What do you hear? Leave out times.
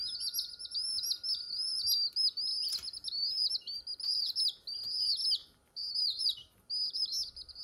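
Newly hatched chicks peeping: rapid, high-pitched cheeps in runs.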